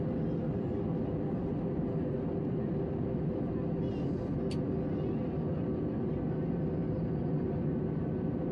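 Steady drone of a jet airliner heard from inside the cabin: a dense, even low rumble with a steady hum. A single sharp click comes about halfway through.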